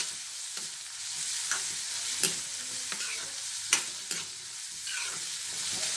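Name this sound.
frying food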